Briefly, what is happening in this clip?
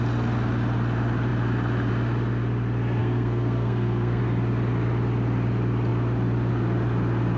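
Semi truck's diesel engine running steadily, a constant low drone with no change in pitch.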